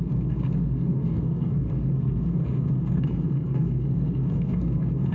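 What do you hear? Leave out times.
Steady low rumble of a bicycle ride on an asphalt lane: tyre noise and wind on the microphone.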